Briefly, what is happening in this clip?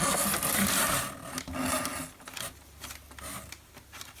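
A cat scrabbling and pouncing inside a cardboard box, its claws scratching and scraping the cardboard in irregular bursts.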